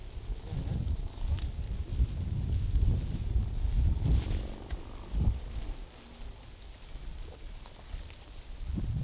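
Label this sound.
whistle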